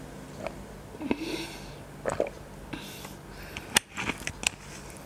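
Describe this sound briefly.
Close-miked mouth sounds of drinking and eating.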